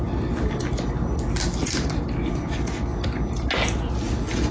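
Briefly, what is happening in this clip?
Shells of boiled crawfish and crab legs cracking and snapping as they are peeled by hand.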